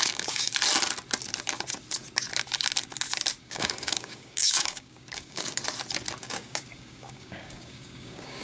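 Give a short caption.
Foil wrapper of a hockey card pack crinkling and tearing as it is opened and the cards are pulled out.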